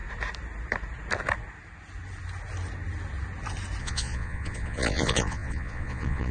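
Keys jangling and clicking in a Ford Transit van's cab, with a few sharp clicks early and a denser rattle of keys about five seconds in as the key is turned to switch the ignition on.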